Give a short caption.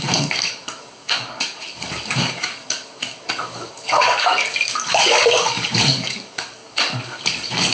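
Water running and splashing at a bathroom sink as shaving lather is rinsed off the face after a wet shave.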